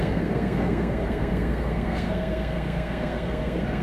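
Kintetsu 7000 series electric train with Mitsubishi GTO-VVVF traction equipment running, heard from inside the passenger car: a steady low rumble of wheels on rail, with a faint steady whine joining about two seconds in.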